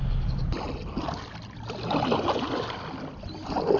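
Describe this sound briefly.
River water trickling and splashing around a moving kayak, in irregular surges.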